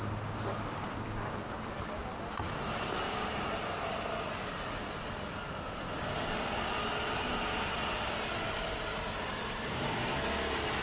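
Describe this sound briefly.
City street traffic.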